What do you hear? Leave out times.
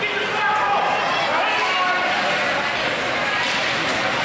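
Ice hockey game sounds: spectators talking and calling out throughout, with scattered sharp knocks of puck and sticks against the boards and ice.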